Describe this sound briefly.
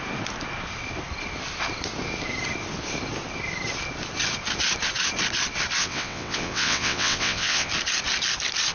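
Fresh tomatoes being grated by hand on a flat metal grater into a wooden bowl.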